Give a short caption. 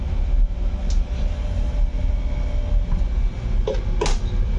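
A steady low rumble of room noise.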